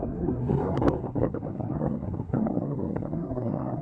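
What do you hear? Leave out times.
Wind buffeting the microphone in uneven gusts, over a rumble of road traffic.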